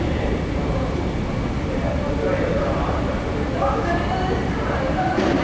Ascolto il tuo cuore, città, I listen to your heart, city. Several chapters **SCROLL DOWN FOR ALL RECORDINGS** - Round midnight students at college in the time of COVID19: Soundscape
"Round midnight students at college in the time of COVID19": Soundscape
Chapter CXXXVI of Ascolto il tuo cuore, città. I listen to your heart, city
Thursday, October 21st 2020, six months and eleven days after the first soundwalk (March 10th) during the night of closure by the law of all the public places due to the epidemic of COVID19.
Start at 11:36 p.m. end at 00:07 a.m. duration of recording 30’41”